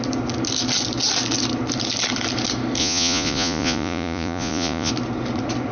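Trading card pack wrapper being torn open and crumpled: dense crinkling and crackling, loudest in the first half, then lighter crackles as the cards come out.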